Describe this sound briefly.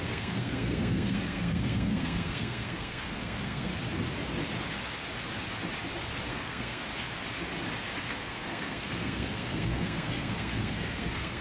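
Steady rain falling on leafy foliage.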